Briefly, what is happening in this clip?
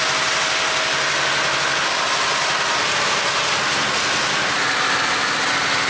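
Long-tail boat engine running steadily under way, with a rush of wind and water noise.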